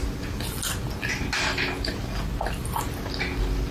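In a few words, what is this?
chewing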